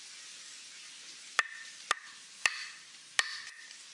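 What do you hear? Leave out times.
Forest birds chirping in repeated short trills.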